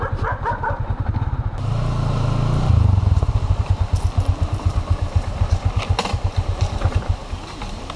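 Motorcycle engine running with a rapid low pulsing. It gets louder about two and a half seconds in and eases off near the end.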